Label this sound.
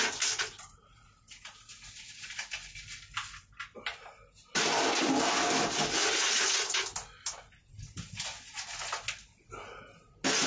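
potting soil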